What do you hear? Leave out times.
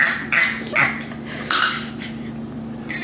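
Baby girl's staccato "machine gun" laugh.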